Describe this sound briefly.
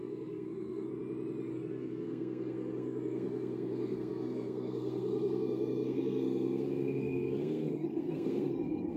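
1/14-scale RC articulated dump truck driving up and past, its diesel-engine sound running steadily and growing louder as it nears.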